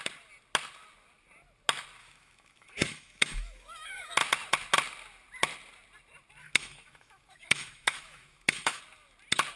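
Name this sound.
fireworks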